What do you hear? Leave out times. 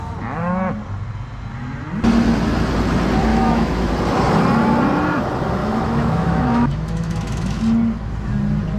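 Cattle mooing and bawling over and over, several animals calling in turn and overlapping.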